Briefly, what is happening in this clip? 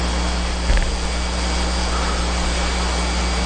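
Steady room noise.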